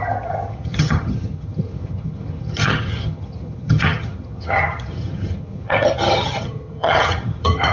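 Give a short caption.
Kitchen knife chopping an onion on a wooden cutting board.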